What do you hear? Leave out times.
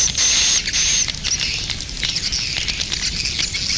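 Recorded baby-swiftlet lure call of the 'suara inap' (roosting) kind, used to draw swiftlets to a nesting house.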